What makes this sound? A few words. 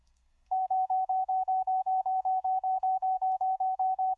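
code practice oscillator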